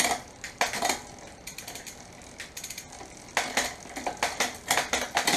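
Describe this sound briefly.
Road bike drivetrain running on the stand as the chain is shifted across the cassette by a SRAM short-cage rear derailleur.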